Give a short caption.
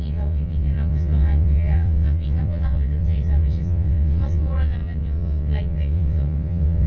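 Steady low rumble of a car's engine and tyres on the road heard from inside the cabin while driving, under a woman talking throughout.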